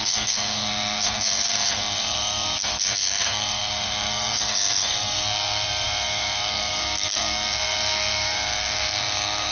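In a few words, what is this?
nail grinder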